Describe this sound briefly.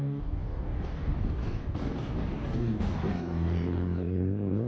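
Citroën DS3 R3 rally car's turbocharged four-cylinder engine running hard through corners on a tarmac stage, its pitch climbing and dropping with throttle and gear changes.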